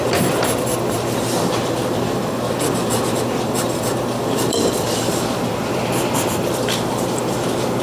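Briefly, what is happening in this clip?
Pen scratching on paper in short strokes as a drawing is inked, over a steady low hum, with a few sharp knocks of the pen or hand on the desk.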